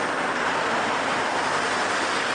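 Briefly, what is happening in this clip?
A van driving past along the street.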